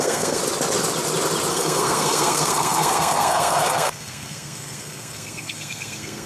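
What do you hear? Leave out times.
Live-steam ride-on model of a Chicago South Side elevated steam locomotive running on its track.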